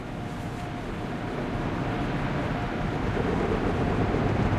This is the sound of a car going through an automated carwash. Recorded with a Zoom H6 and it's X/Y module from the passenger's side.
cars, city